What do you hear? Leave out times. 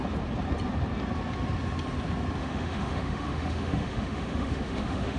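Bulldozer's diesel engine running steadily, with scattered clanks from its steel crawler tracks and a squeal that rises and falls now and then.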